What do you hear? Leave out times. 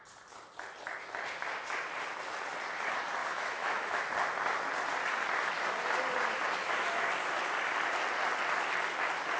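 Audience applauding.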